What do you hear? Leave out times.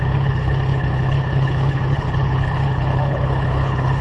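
Yamaha FZ1's inline-four engine, breathing through a LeoVince GP-style aftermarket exhaust, idling steadily.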